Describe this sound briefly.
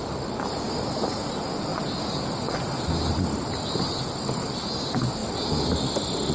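Insects chirring: one steady high-pitched tone with a lower pulsing trill that swells and fades. Irregular footsteps on a path and onto a wooden footbridge.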